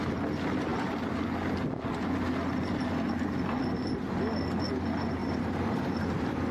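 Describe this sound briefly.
Excavator running an ERKAT ER 3000 hydraulic transverse drum cutter as it grinds into rock salt: a steady mechanical drone.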